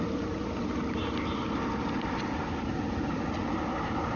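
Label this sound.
background noise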